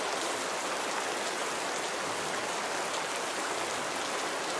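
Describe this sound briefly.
Heavy rain falling steadily, an even hiss with a few single drops ticking out here and there.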